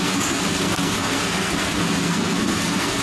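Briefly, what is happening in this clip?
Steady rain hiss, with a low drone underneath and a few faint high ticks.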